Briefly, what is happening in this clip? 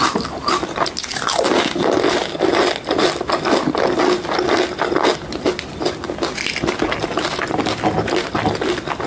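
Pani puri being eaten close to the microphone: crisp hollow fried puri shells cracking and crunching between the teeth, with wet chewing of the spiced-water-soaked filling. Rapid crackling runs on with short pauses between mouthfuls.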